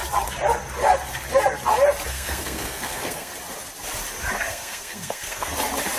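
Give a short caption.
Hog-hunting dogs barking in quick, repeated barks.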